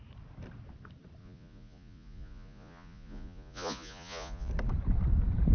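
Movement and handling noise aboard a fishing kayak: quiet for a few seconds, then a short burst of noise about four seconds in, followed by loud low rumbling near the end.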